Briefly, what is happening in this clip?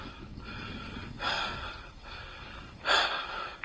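A hiker breathing hard on a steep climb.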